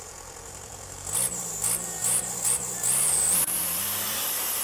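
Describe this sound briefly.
Modified Mitsubishi Canter drag truck's diesel engine with a new exhaust: running.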